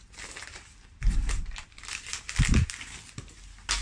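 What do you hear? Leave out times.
Plastic wrapping crinkling and rustling in several bursts as the packaged metal clothes rack is handled.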